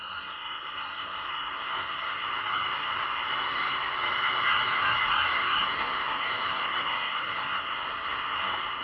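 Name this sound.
wind noise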